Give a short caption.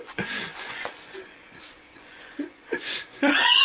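Men laughing.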